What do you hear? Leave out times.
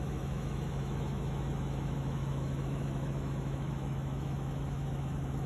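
Helicopter engine and rotor noise heard from inside the cabin in flight: a loud, steady low drone.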